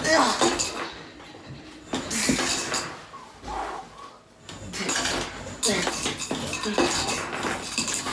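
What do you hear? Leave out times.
Hard, fast breathing and straining from a man working through a slow set of leg extensions on a home multi-gym machine, with sharp metal clicks from the machine.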